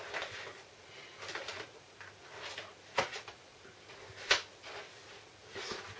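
A spiral-bound photo album being handled and leafed through: scattered rustling of paper pages, with two sharp clicks about three and four seconds in, the second the louder.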